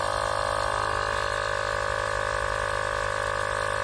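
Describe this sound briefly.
Air compressor running steadily as it inflates a Kubota BX23S compact tractor's rear tire.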